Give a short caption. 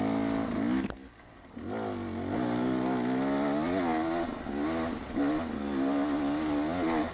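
Off-road dirt bike engine revving up and down continuously as it is ridden along a trail.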